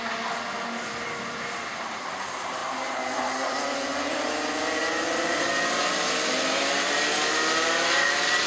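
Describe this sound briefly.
A pack of two-stroke racing kart engines running at once, their pitches rising and overlapping as the karts accelerate out of the corners and lifting off again.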